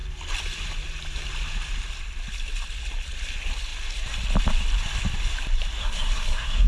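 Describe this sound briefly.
Water rushing and splashing at a sailing boat's bow as it cuts through the sea.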